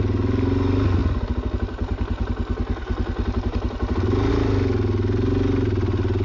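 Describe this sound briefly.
Suzuki DR-Z400SM's single-cylinder four-stroke engine running under load as the bike climbs a rough dirt hillside, revs rising and falling with the throttle.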